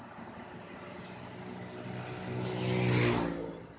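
Komatsu PC200 excavator's diesel engine running while the bucket digs riverbed mud. Partway through, a loud engine surge builds for about a second and a half, then falls away sharply.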